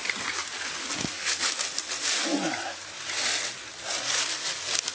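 Footsteps crunching and rustling through dry leaf litter and brush, with a brief falling tone about halfway through.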